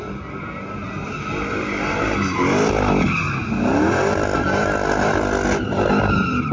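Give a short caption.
Car tires squealing in a burnout: a steady screech that sinks slowly in pitch, over the engine revving.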